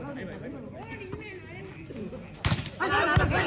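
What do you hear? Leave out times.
Four sharp slaps of a volleyball being struck.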